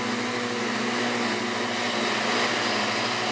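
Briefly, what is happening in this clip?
Lamborghini tractor's diesel engine running steadily under load while it drives Pöttinger disc mowers, the spinning mower discs adding a whirring hiss as they cut standing grass.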